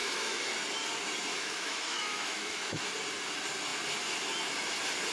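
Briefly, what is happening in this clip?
Handheld hair dryer blowing steadily on freshly washed, wet hair.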